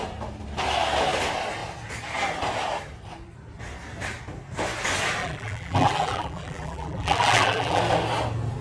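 Long metal screed bar being drawn back and forth across freshly poured wet concrete, a gritty sliding scrape with each stroke, repeating every second or two.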